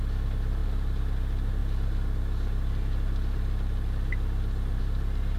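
Car engine idling steadily, a low rumble heard from inside the car's cabin.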